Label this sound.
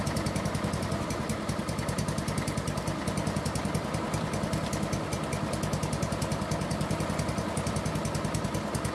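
lawnmower engine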